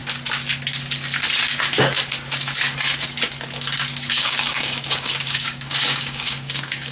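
A plastic Magic: The Gathering booster pack wrapper being torn open and crinkled by hand: an irregular run of sharp crackles and rustles. A steady low hum sits underneath.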